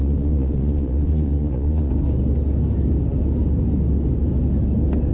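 Airbus A320-214's CFM56-5B turbofan engines at climb power, heard inside the cabin from a window seat over the wing as a loud, steady low roar.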